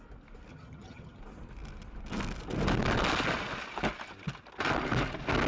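Vehicle crash on dashcam audio: a low rumble, then loud, harsh crunching and scraping noise in two long stretches starting about two seconds in.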